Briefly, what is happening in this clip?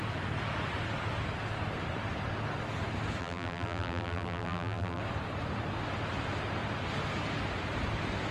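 Ocean surf washing steadily against a rocky shore, a continuous even rush with a low rumble, mixed with some wind on the microphone.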